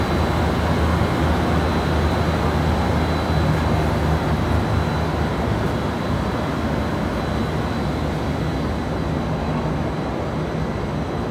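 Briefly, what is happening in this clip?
Three-layer blown film co-extrusion line running: a steady machinery drone with a low hum and a thin, steady high whine.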